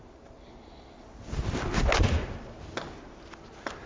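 A golf iron swung and struck off an artificial hitting mat: the swish of the club coming down, then a sharp double crack of the strike about two seconds in.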